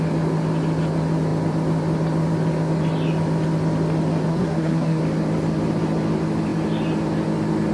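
Steady mechanical hum with a constant low pitch, with a few short, faint high chirps about three and seven seconds in.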